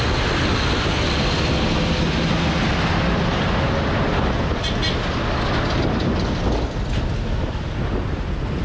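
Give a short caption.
Road traffic heard from a moving bicycle: a steady rumble of engines and tyres, with a heavy dump truck running close alongside.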